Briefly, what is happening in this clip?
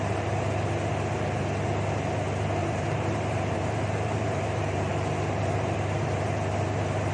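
A steady, unchanging low hum with a faint higher tone above it.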